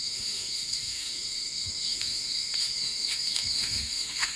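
Crickets chirping in a steady, rapidly pulsing night chorus, with a few faint clicks.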